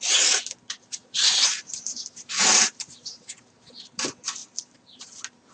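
Thread being pulled through the punched holes of a paper signature while sewing a coptic-stitch binding: three long zipping hisses in the first three seconds, then light rustling and small taps of paper being handled.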